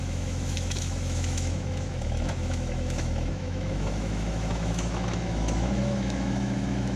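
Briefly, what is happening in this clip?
Knikmops KM 180 TE mini loader's engine running under hydraulic load, its pitch rising and falling as the boom and tree clamp are worked.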